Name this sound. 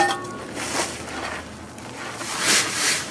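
shovel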